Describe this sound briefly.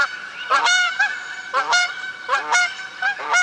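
A flock of geese honking in flight.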